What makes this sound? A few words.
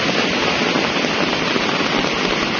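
rain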